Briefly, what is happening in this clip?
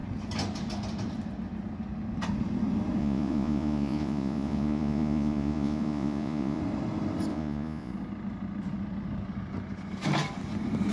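JCB backhoe loader's diesel engine running, revving up several times as the hydraulics swing and work the backhoe arm.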